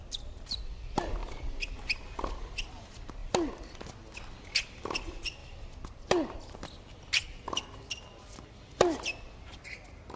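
Tennis rally on a hard court: racket strikes and ball bounces, a sharp pock roughly every second or so, the loudest about eight and a half seconds in.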